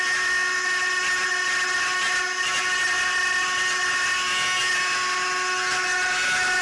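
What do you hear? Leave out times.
Multi-spindle four-axis CNC wood carving machine running, its high-speed router spindles giving a loud, steady whine over the hiss of the bits cutting a turned wooden workpiece.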